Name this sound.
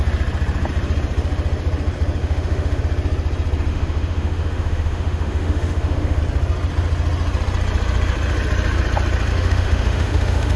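scooter engine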